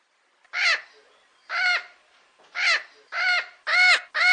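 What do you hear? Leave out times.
Rainbow lorikeet calling: short, harsh squawks repeated in quick runs of several calls at a time, with brief pauses between runs.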